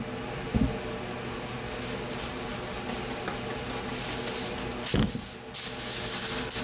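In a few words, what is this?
aluminium foil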